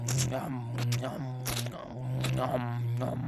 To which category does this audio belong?
Sound effects > Human sounds and actions